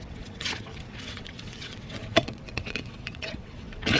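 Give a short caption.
Handling sounds of a straw being pulled from a clear plastic case and slid into a stainless-steel tumbler: light plastic clicks and rustling.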